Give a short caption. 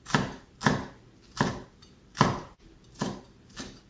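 Knife slicing green onion on a wooden cutting board, each stroke a sharp knock of the blade on the board. The knocks come in uneven runs.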